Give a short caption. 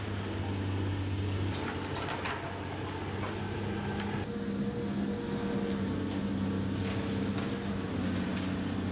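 Demolition excavator's diesel engine running steadily, with crunching and cracking of broken timber and masonry as the grab works the rubble.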